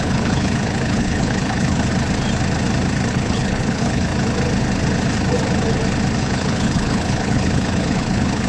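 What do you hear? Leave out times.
Small farm tractor engine idling steadily.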